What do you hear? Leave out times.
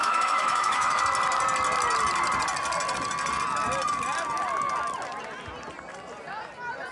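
Crowd cheering.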